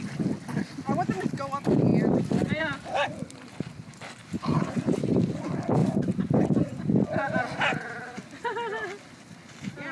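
People laughing in short wobbling bursts and calling out, with a few loud low rumbling bursts of noise, the loudest about one and a half seconds in.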